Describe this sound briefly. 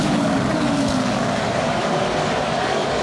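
Super late model stock car V8 engines running at low speed as the field circles under caution, their notes rising and falling as cars pass.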